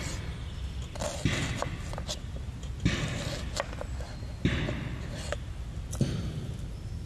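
Large kitchen knife dicing an onion on a wooden cutting board: a short crunch as the blade goes through the onion, then a sharp knock of the blade on the board, about eight cuts at uneven spacing.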